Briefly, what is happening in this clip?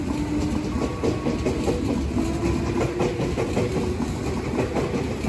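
An ex-JR East 205-series electric commuter train pulling away. Its traction motor and gear whine rises in pitch as it gathers speed, and its wheels clack over the rail joints.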